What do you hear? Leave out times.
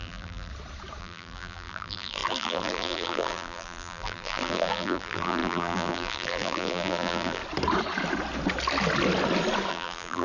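Kayak paddle strokes: the blades dip and splash in the river in uneven bursts, with water trickling off the paddle between strokes.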